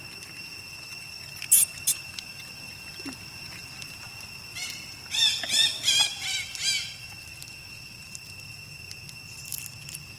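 Baby macaque giving a quick run of about six high, squeaky rising-and-falling calls lasting about two seconds midway through, over a steady high-pitched insect drone. Two sharp clicks come about one and a half seconds in.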